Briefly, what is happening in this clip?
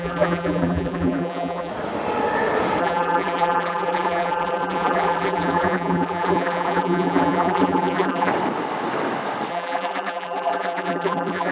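Southern electric multiple unit running past along the platform, its wheels clattering over the rail joints under a steady motor whine.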